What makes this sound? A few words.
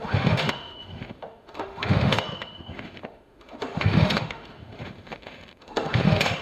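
small engine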